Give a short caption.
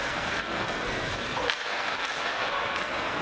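Ice hockey rink sounds during play: a steady wash of skates on ice and spectators, broken by a few sharp clacks of stick, puck or boards.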